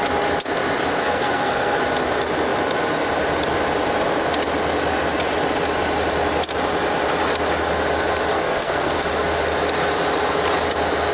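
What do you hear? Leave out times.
Diesel-electric freight locomotives running, with a steady low engine rumble and a faint whine.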